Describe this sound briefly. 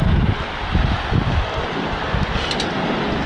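Wind buffeting the microphone over choppy shallow water washing and sloshing, with a few brief louder splashes.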